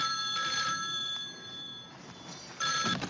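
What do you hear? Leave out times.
Old rotary-dial telephone's bell ringing.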